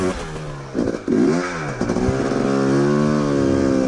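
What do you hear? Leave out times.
KTM dirt bike engine revving up and falling back again and again as the bike is throttled up a rocky climb, with clatter of the bike over the rocks.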